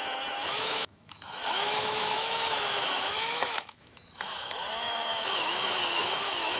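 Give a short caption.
Cordless drill with a 3 mm bit drilling small holes through thin steel sheet.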